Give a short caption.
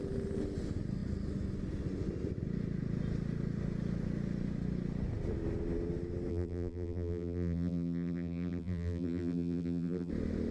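Motorcycle engine accelerating through the gears, its pitch climbing and dropping back several times, over a steady rush of wind. It is heard through a microphone inside the rider's helmet.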